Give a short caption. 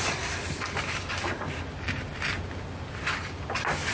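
Folded paper posters and a photo book being handled: scattered short rustles and crinkles of paper, with a few sharper taps as things are set down on the table.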